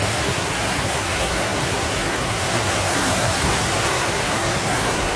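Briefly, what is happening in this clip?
Steady roar of ocean surf breaking on the shore.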